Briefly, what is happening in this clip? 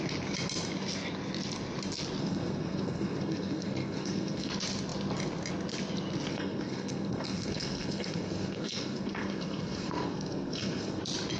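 Ceramic plate clinking and scraping under the fingers as rice and chicken adobo are eaten by hand: irregular small taps and clicks, a few sharper knocks among them.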